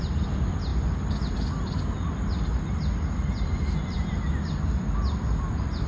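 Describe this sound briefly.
Outdoor dawn ambience: scattered bird calls and chirps, with a couple of clear falling calls, over a steady low rumble and a thin, constant high-pitched drone with faint ticking.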